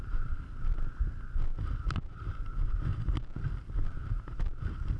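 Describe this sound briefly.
Dirt-bike engine running steadily under wind buffeting on a helmet-mounted action camera's microphone, with scattered knocks.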